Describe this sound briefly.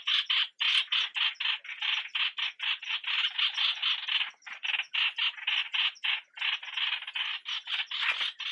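Yellow-vented bulbuls calling.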